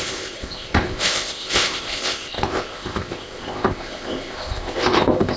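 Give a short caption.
Rustling, as of packaging being handled.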